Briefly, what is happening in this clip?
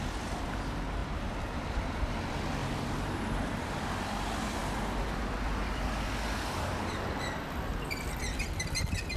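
Busy city road traffic: cars and buses passing, with a steady rumble of engines and tyres.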